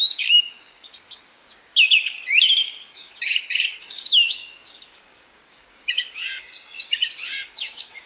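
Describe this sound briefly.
Birds singing.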